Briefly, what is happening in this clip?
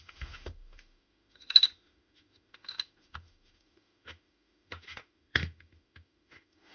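Small clicks, taps and scrapes of tools and metal parts being handled while a rotary hammer is reassembled.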